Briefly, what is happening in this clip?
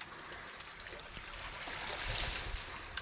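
Seawater washing and splashing in uneven surges, with wind gusting on the microphone and a steady, high-pitched insect trill behind it.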